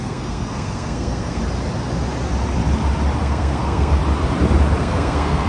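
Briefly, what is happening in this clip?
City street traffic: cars passing steadily.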